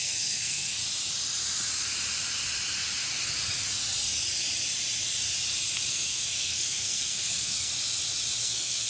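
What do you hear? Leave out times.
Pressurised nitrogen from a pressure test, around 100 psi, hissing steadily out at the AC line set's service valve as it is released.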